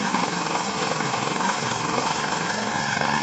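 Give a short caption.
Helicopter running close by: a loud, steady din of engine and rotor.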